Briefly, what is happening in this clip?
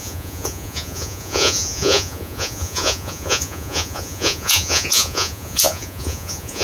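Eating by hand: chewing and wet mouth sounds, with fingers mixing rice and fish curry on a steel plate, heard as irregular sharp clicks and smacks, a few much louder than the rest.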